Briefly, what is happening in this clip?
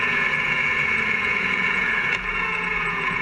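Motorcycle engine running while riding, heard from a camera mounted on the bike, with wind and road noise. The engine note rises and falls as the throttle is worked.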